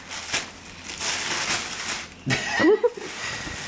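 Paper gift bag and tissue paper rustling and crinkling as a present is pulled out of the bag, with a short rising vocal exclamation about two and a half seconds in.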